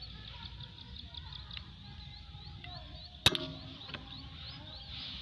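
A single sharp crack of a Sharp Tiger pump-up air rifle firing a little past halfway through, followed by a fainter click. Under it, high chirping calls repeat steadily.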